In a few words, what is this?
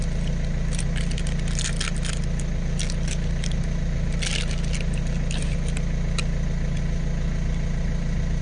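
crushing cones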